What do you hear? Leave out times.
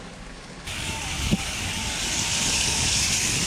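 Muffled rain and a low rumble heard from inside a car.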